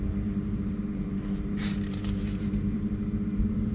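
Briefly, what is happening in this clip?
Steady low electrical hum, with a few faint paper rustles as printed drawing sheets are handled.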